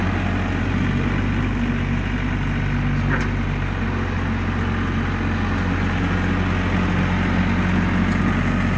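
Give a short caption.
An LS compact tractor's diesel engine running steadily as it drags a box blade across dirt.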